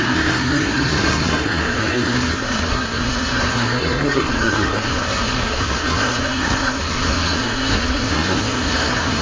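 Motorbike running at a steady cruise: a constant engine drone that holds one pitch, under loud rushing wind noise on the microphone.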